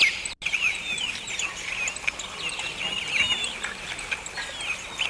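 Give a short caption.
Birds chirping and calling: a busy chorus of many short, overlapping chirps and quick up-and-down whistles.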